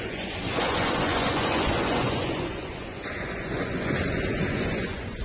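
Ocean waves breaking on a sandy beach: a wave crashes about half a second in and its foam hisses up the sand, then a second, smaller wash follows near the middle, over a steady low rumble.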